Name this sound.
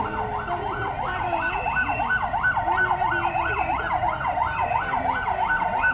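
siren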